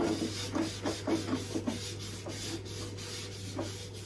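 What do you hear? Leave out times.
A cloth rubbing and scrubbing over the ridged nonstick plate of an electric grill in short, uneven strokes, working at a stubborn mark of residue on the surface.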